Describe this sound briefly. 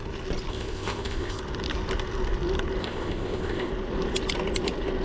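Bicycle riding along a road.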